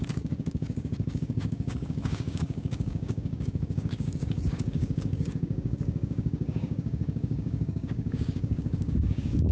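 Dog sniffing hard into a field-mouse burrow, a rapid, even run of snuffles with its nose in the hole. It gets much louder near the end.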